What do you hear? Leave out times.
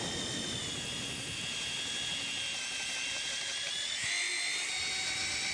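Power drill with a long auger bit boring through a wooden wall stud.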